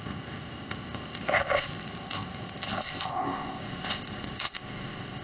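Small handling noises of wire ends and small metal connector parts being worked by hand: a brief rustle about one and a half seconds in, then a few sharp little clicks and taps, ending abruptly near the end.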